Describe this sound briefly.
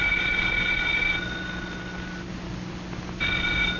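Telephone bell ringing.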